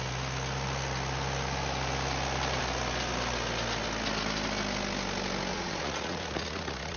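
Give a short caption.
Mahindra 575 DI tractor's four-cylinder diesel engine running as it pulls a trolley loaded with soil.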